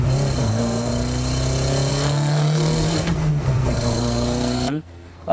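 1992 Honda Accord's engine on individual throttle bodies accelerating, heard from inside the cabin: the pitch climbs, drops at a gear change about three seconds in, then climbs again. It cuts off abruptly about five seconds in.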